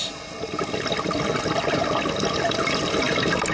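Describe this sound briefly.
Scuba diver breathing through a regulator underwater.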